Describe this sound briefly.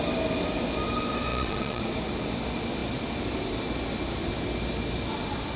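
Washington Metro subway train running along the platform in an underground station: a steady rumble of wheels on rail with a faint high whine, slowly fading as the train moves away.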